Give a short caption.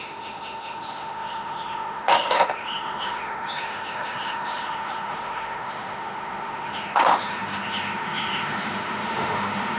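Small objects being handled and set down on a tabletop, a few sharp clicks and knocks, the loudest late on. Faint bird chirping runs in the background.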